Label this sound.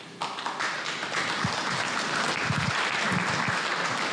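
audience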